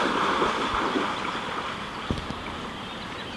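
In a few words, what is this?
dog splashing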